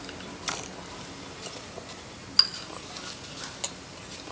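A spoon clinking lightly against a bowl: a few small clicks roughly a second apart, with one brighter clink near the middle that rings briefly.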